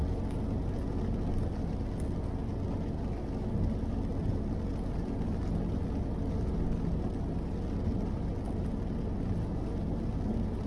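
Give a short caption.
Steady low road noise inside a car cruising on a wet highway: tyres on wet asphalt and the engine, heard through the cabin.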